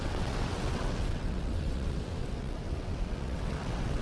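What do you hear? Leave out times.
Surf washing up a sandy beach, with wind buffeting the microphone.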